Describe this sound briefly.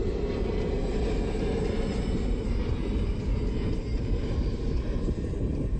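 Motor boat running underway: a steady low rumble of its engines mixed with wind and rushing water.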